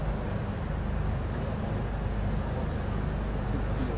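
Steady low mechanical rumble and hum of outdoor background noise, even and unbroken throughout.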